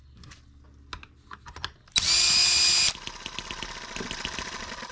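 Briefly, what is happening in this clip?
Cordless drill whining in four short bursts as it spins the new M18 model engine over. Between spins the engine fires and runs briefly on its own in fast, even pulses.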